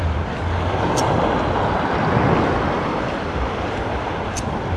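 Wind rumbling on the microphone over the wash of shallow sea water, with two faint ticks, about a second in and near the end.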